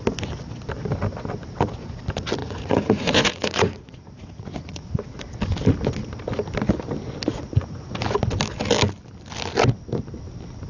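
Close handling noise from a taped-on phone: fingers and adhesive tape rubbing and crinkling against it, with irregular rustles and sharp clicks, loudest about three and a half seconds in and again about eight and a half to nine and a half seconds in.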